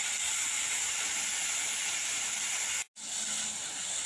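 Ridge gourd, tomato and onion frying steadily in a kadai, a continuous sizzle that cuts out briefly about three seconds in.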